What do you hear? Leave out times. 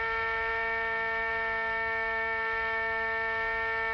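Dynam Hawk Sky RC plane's electric motor and propeller heard from the onboard camera.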